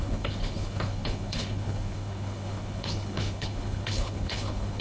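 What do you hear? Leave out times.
Chalk tapping and scraping on a chalkboard as an equation is written: a string of sharp clicks at irregular intervals over a low steady hum.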